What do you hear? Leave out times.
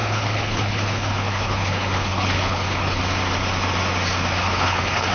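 Car engine and tyre noise heard from inside the cabin while driving at steady speed on an open road.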